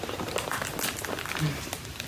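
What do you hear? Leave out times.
Cardboard advent-calendar door being pried open and the packaged item inside pulled out.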